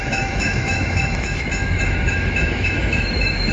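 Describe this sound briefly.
MBTA diesel commuter train approaching and running past along the platform.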